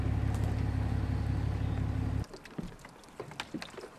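Fish-hauling delivery truck running at idle, a steady low hum that cuts off abruptly about two and a half seconds in. Quieter scattered knocks and clicks follow as the fish tank is worked.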